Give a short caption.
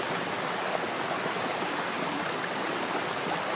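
Shallow rocky stream rushing over stones in a steady wash of water noise.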